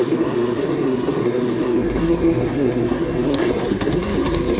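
Electric sewing machine running steadily, stitching along the edge of a folded waistband.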